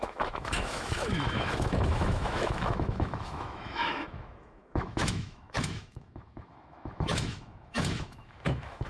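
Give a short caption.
A shot-timer start beep.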